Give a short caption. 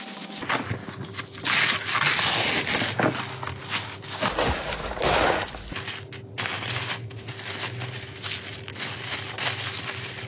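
Plastic wrap rustling, crinkling and being torn as it is folded around a sandwich.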